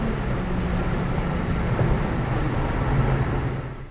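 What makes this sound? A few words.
car engine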